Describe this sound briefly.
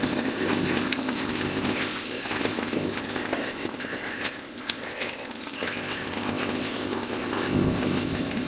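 Mountain bike rolling along a packed-dirt singletrack: steady tyre noise over dirt and leaves, with scattered sharp clicks and rattles from the bike over bumps.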